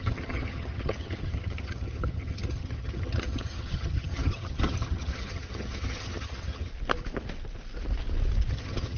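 Mountain bike riding fast downhill on a dirt and leaf-covered trail: wind buffeting the microphone as a steady low rumble, tyres rolling over the dirt, and scattered clicks and rattles from the bike over bumps, the sharpest about four and a half and six and a half seconds in.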